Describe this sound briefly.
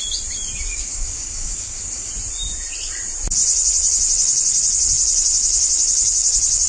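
Cicadas droning steadily in hot midday scrub.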